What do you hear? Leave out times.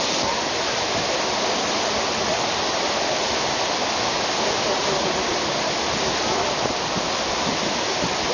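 Waterfall pouring onto rocks and into a pool: a steady, even rush of falling water, its level shifting slightly a few times.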